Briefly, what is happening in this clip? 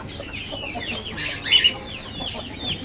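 Backyard chickens clucking amid a dense chatter of short, high chirping calls, with a few louder calls standing out now and then.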